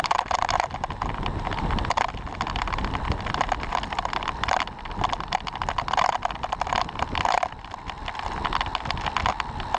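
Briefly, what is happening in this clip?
Wind and road noise on a camera riding on a fast-moving road bike: a steady rushing noise with many small clicks and rattles from the bike going over the tarmac.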